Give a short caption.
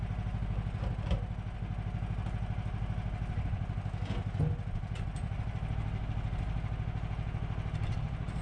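Woodland Mills HM130 portable sawmill's petrol engine idling steadily between cuts, with scattered wooden knocks and clunks as a log is rolled and turned on the mill bed with a cant hook.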